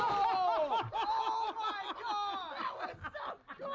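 Several men whooping and laughing excitedly in reaction to an underwater dry ice bomb blast. Spray from the blast splashes back onto the pool surface in the first half-second, and quick bursts of laughter fill the middle.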